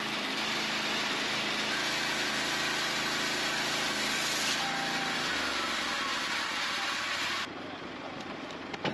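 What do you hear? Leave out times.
Lucas Mill swing-blade sawmill's engine running steadily while cutting a log.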